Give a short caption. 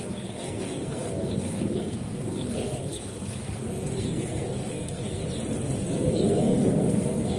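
Outdoor ambience.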